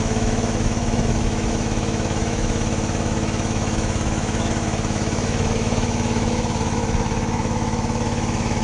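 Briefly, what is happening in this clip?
A small river boat's engine running steadily at an even speed, a constant low drone over a hiss of water and wind.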